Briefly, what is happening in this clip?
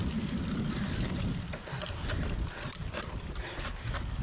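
Mountain bike ridden along a dirt singletrack through tall grass, heard from a bike-mounted camera: a continuous low rumble of wind and tyre noise, with frequent rattles and clicks from the bike over bumps.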